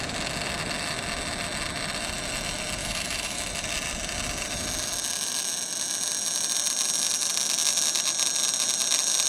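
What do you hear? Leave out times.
Wind buffeting the microphone over breaking surf.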